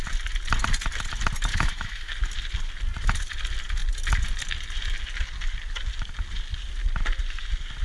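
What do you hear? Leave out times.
A 1990 Peugeot Hurricane, a rigid vintage mountain bike on Michelin Wildgripper tyres, ridden fast down dirt singletrack. The tyres rush and crunch over the dirt, the frame and drivetrain rattle and knock over bumps many times, and a steady low rumble runs underneath.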